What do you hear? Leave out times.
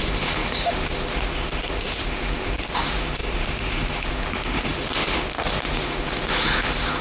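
Small wood campfire crackling with sharp, irregular pops, while sticks are pushed and shifted in the embers.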